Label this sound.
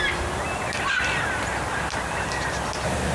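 cockatoo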